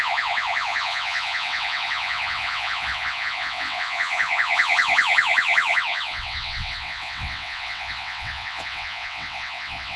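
Snap Circuits alarm IC sounding a continuous siren-like tone through its speaker, a rapid warble sweeping up and down many times a second without a break. It is loudest around four and a half to five and a half seconds in, then quieter, with a few low thumps in the second half.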